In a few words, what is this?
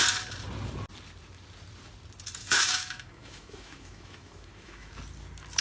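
clay pieces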